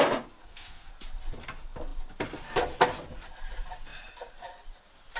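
Homemade wooden casting flasks knocking and scraping against each other and the wooden shelving as they are handled and lifted onto an overhead rack: several separate knocks and scrapes.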